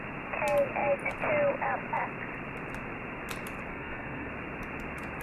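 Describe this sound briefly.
A distant amateur station's voice received on 40-metre single sideband, weak and thin over steady band hiss. The receiver's narrow audio filter cuts off everything above its passband. The voice comes in two short stretches as the station gives her call sign, with scattered keyboard clicks.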